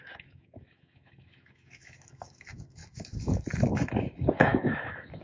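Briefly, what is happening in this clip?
Hands rustling and crackling through dry grass and ground litter.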